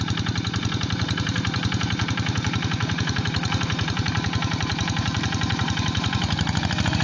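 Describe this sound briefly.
Two-wheel hand tractor's single-cylinder diesel engine running steadily while it pulls cage wheels and a tiller through wet paddy mud.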